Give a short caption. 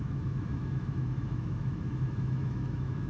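Steady cabin noise inside a Boeing 757-200: a constant drone of engines and airflow with a strong low hum, unchanging throughout.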